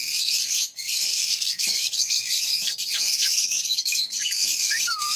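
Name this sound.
lovebird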